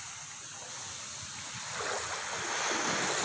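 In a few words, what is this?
ocean waves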